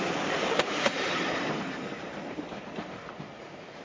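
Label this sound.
steam train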